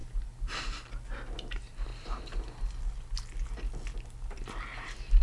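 Close-miked chewing of a soft carnitas taco: wet mouth sounds with small smacks and clicks, over a low steady hum.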